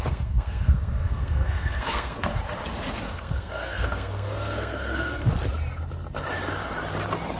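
Traxxas UDR radio-controlled truck driving on dirt: its electric motor whines, rising and falling with the throttle, over a steady low rumble.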